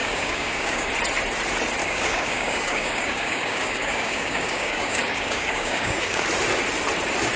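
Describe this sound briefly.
Heavy rain falling steadily on the car's roof and body, heard from inside the cabin as an even wash of noise.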